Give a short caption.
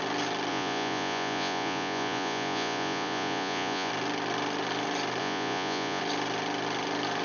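16mm film projector running: a steady motor hum with the fast, even mechanical chatter of the film being pulled through the gate.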